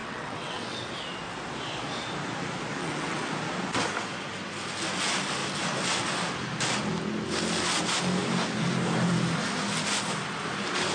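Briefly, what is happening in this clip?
Road traffic passing close by.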